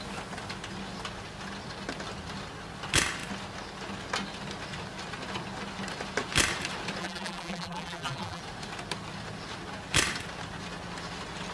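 Four sharp clicks about three and a half seconds apart, like a 35mm film camera's shutter firing, over a steady soft hiss of rain.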